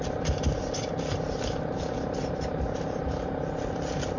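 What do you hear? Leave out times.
Bark chips of orchid potting mix rustling and crunching lightly as fingers press them down around the plant in a terracotta pot, with a couple of small knocks, over a steady low room hum.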